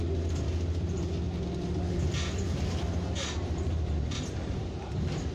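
Inside a moving city bus: a low, steady engine rumble with road noise, and two short rattles about two and three seconds in. The deep drone eases off about four seconds in.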